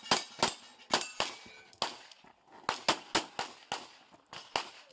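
Pistol shots fired in quick pairs and threes, about fifteen in all, with short pauses between strings as the shooter moves between firing positions in a practical shooting stage.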